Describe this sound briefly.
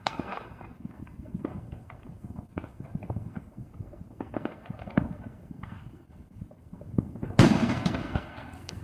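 Fireworks going off: a continuous run of irregular pops and bangs.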